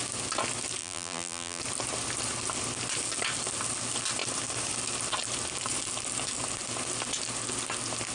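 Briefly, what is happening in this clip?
Eggs frying in a pan: a steady sizzle with frequent sharp pops and crackles of spitting fat.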